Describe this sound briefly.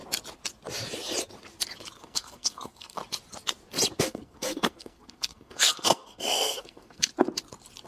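Marrow being sucked and slurped out of braised bone sections, close to the microphone.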